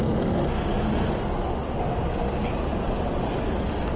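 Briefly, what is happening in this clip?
Street traffic.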